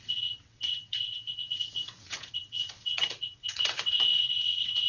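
Geiger counter chirping as its probe is held over a package of uranium ore. The chirps start sparse and quicken until, about four seconds in, they run together into a continuous high-pitched tone: a high count rate from the radioactive ore. A few sharp clicks come in among them.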